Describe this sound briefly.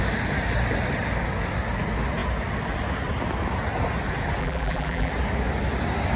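Road traffic on a multi-lane city road.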